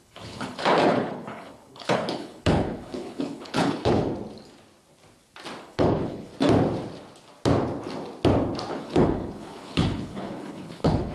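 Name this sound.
hammer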